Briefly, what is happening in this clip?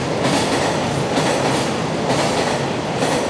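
Freight train running past on an elevated line: a steady loud rush of wheels and wagons.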